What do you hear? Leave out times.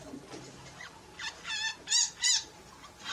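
Baby chinchilla and its mother giving contact calls.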